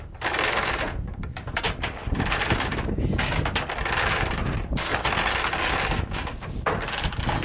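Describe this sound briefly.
Anchor line and chain being hauled in over a boat's bow, with irregular metallic clinking and rattling mixed with wind and water noise.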